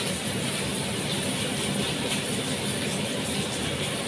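Steady sizzling of chicken cooking in a frying pan on the stove, with a wooden spatula stirring blended saluyot in a pot beside it.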